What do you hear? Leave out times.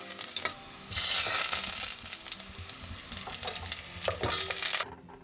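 Garlic sizzling as it sautés in a stainless steel pot, stirred and scraped with a spatula.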